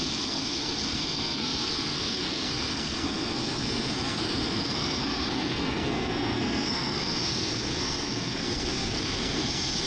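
Airbus EC135 helicopter's twin turboshaft engines running on the ground before take-off: a steady high turbine whine over a rushing noise, the whine shifting slightly higher about halfway through.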